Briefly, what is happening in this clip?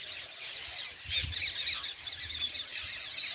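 A large flock of rose-ringed parakeets screeching and chattering, many shrill calls overlapping without a break.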